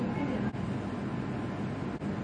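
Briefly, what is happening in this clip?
A steady low mechanical hum and rumble throughout.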